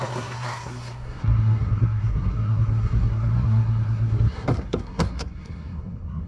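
Steady low drone of outboard motor boats running on the river, swelling for a few seconds and then easing off. Near the middle come a few sharp knocks and clicks from the aluminum boat as the trolling-motor cables are handled.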